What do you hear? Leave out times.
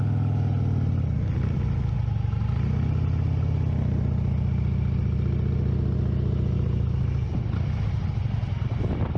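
Large touring motorcycle's engine running in first gear at walking-to-jogging pace through tight turns.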